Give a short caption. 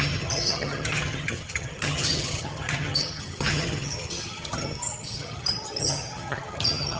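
A basketball bouncing and dribbling on a hardwood gym floor, sharp repeated thuds that echo in a large hall.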